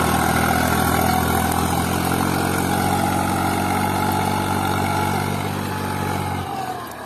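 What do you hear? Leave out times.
Eicher 380 Super Plus tractor's three-cylinder diesel engine running under load while pulling a tine cultivator through dry soil.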